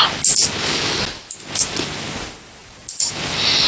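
Three faint computer mouse clicks, about a second and a half apart, the first and last each a quick double click, over a soft hiss.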